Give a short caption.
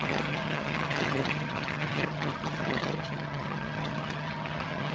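Bicycle riding along a path: steady tyre rolling noise with many scattered small clicks and rattles.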